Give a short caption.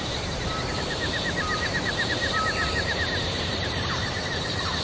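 Outdoor ambience with animal calls over a steady faint hiss: a rapid run of high chirps, a few short whistles and some brief falling notes.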